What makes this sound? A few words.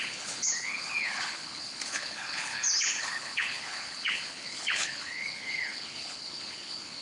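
birds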